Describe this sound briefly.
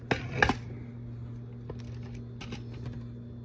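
Scattered clicks and taps of sculpting tools and hands working polymer clay on a work surface.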